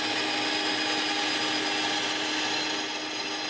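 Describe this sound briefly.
Benchtop band saw running with a steady hum, its blade cutting an aluminium rear spar cap with a rasping hiss.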